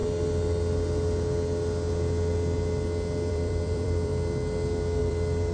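The Boeing 717's rear-mounted Rolls-Royce BR715 turbofan engines, heard from inside the cabin, running steadily: a deep rumble under a constant whine that neither rises nor falls.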